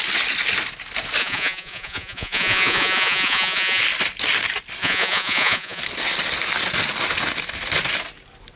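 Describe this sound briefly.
Aluminium foil crinkling and crumpling as it is peeled by hand off a water-filled balloon, close to the microphone.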